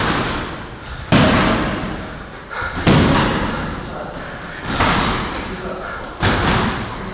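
Kicks and punches smacking into Muay Thai pads: six sharp, irregularly spaced impacts, each ringing briefly in the room, the hardest two about a second in and nearly three seconds in.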